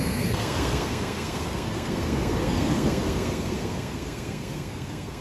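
Sea surf breaking and washing over breakwater rocks: a steady rushing that swells about two and a half seconds in.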